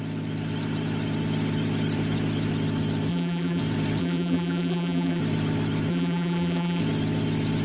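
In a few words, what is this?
drone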